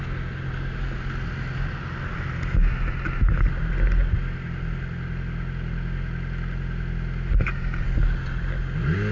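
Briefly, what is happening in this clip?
600 cc motorcycle engine, heard from a helmet camera: it runs steadily at low speed.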